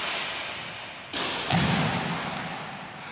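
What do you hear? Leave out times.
A series of sudden heavy thuds from jump or dunk attempts at a basketball hoop.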